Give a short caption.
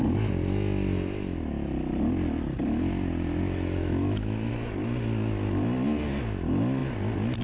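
Dirt bike engine running under load on a trail ride.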